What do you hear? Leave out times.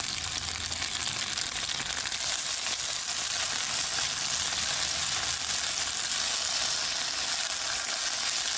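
Potato strips sizzling steadily as they fry in oil in a nonstick pan on a portable butane stove.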